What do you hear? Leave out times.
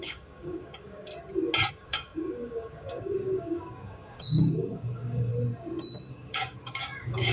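Metal spoon scraping and clinking against a stainless steel pan in quick, irregular strokes as garlic is stirred in melted butter, over a light sizzle of the garlic frying.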